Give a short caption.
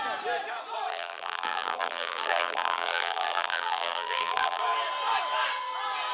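A crowd of spectators chattering and shouting, with many voices, adults and children, overlapping throughout.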